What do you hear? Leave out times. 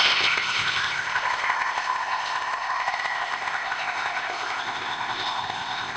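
OO gauge model train running on the layout track, its small motor whirring and wheels rattling over the rails.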